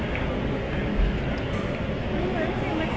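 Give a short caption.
Busy buffet-restaurant ambience: background chatter of diners and light clinks of serving utensils and dishes over a steady low rumble.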